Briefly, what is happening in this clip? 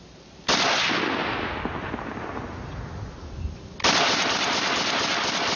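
Browning 1919 belt-fed machine gun converted to semi-automatic, fired from its tripod.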